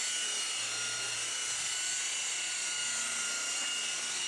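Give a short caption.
Corded electric rotary polisher with a wool buffing pad running steadily against car paint, a constant high motor whine with the hiss of the pad, as it buffs sprayed vandal paint off the finish.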